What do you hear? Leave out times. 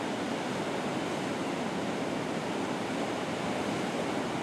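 Brown floodwater of the Finley River pouring over the mill dam and rushing past: a loud, steady, unbroken rush of churning water.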